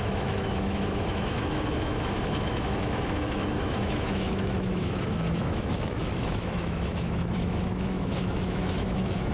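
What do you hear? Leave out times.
Supercharged four-cylinder engine of a 2022 Kawasaki Ultra 310LX personal watercraft running hard at speed. It holds a steady engine note that sags briefly a couple of times as the throttle eases, under constant water-spray and wind noise on the microphone.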